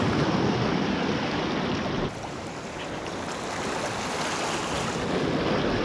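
Steady rush of wind on the microphone and small waves lapping around a wading angler. The noise drops abruptly near the middle, then slowly builds again.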